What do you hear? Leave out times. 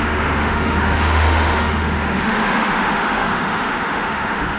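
Road traffic passing close by: several motor vehicles go by one after another, each swelling and fading.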